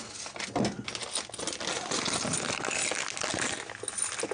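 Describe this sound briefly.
Hands rummaging through a box of small steel parts in search of little tab washers, with irregular clinking and rattling of loose metal pieces.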